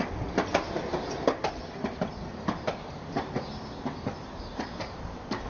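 Skateboard rolling on pavement: a steady low rumble from the wheels with irregularly spaced sharp clacks.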